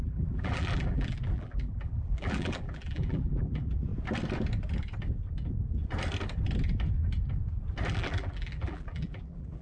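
Repeated kick-starting of a 1987 Kawasaki KDX200 two-stroke dirt bike that won't fire: a stroke about every two seconds, each turning the engine over. The owner puts the no-start down to the Lectron carburettor clogging with bad fuel.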